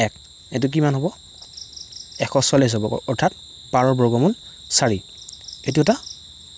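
A voice speaking in short phrases, with steady high-pitched tones running behind it and short pulsed chirps coming and going.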